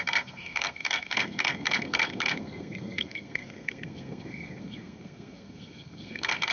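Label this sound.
camera shutter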